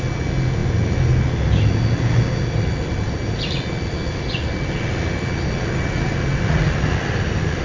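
Steady low background rumble, with a few faint short high chirps about halfway through.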